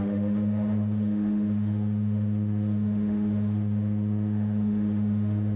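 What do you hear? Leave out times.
Propeller plane's engines at takeoff power, heard from inside the cabin.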